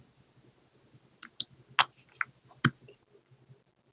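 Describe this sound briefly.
A handful of sharp, scattered clicks at a computer over near silence.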